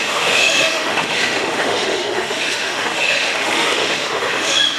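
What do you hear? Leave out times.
Double-stack container cars of a long freight train passing at speed, the wheels clattering over the rail joints with a high squeal.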